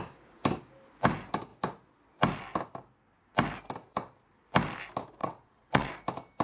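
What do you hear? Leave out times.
Hammer striking a steel punch again and again, sharp ringing metal-on-metal blows in uneven runs of two to four.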